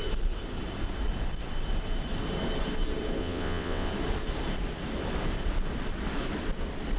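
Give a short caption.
Airbus A380's four Rolls-Royce Trent 900 turbofan engines at taxi power as the airliner rolls past.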